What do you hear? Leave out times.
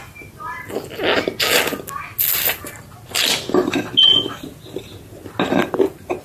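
Dry clay pieces bitten and crunched between the teeth.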